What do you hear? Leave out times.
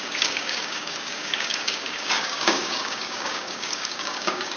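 Water running from a tap into a sink, with scattered knocks and clinks of dishes being washed.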